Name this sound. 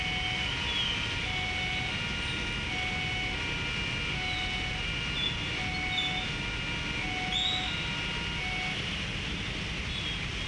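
level crossing alarm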